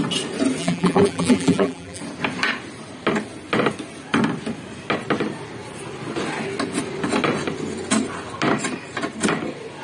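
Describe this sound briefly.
Spanner clinking and rattling on a car radiator's mounting bolts and metal bracket as they are undone, with the radiator knocking against the cabinet top. The clinks and knocks come irregularly, in clusters.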